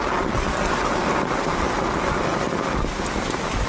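Heavy rain falling steadily onto floodwater standing over a street.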